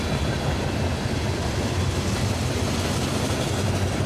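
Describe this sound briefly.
Freight train rolling past, with a steady low rumble of wheels on the rails that holds for the whole stretch.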